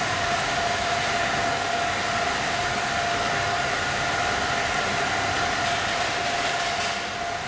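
Factory machinery running steadily: a constant whirring noise with a steady high-pitched whine over it.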